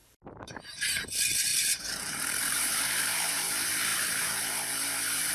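Starter cranking the 1977 Mooney M20J's fuel-injected, horizontally opposed four-cylinder Lycoming IO-360 engine, which catches about one and a half seconds in and settles into a steady idle with the propeller turning.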